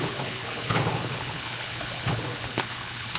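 Shrimp frying in oil in a sauté pan, a steady sizzle, with several short clicks of a fork against the pan as the shrimp are lifted out.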